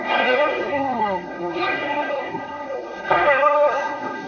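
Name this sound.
church bell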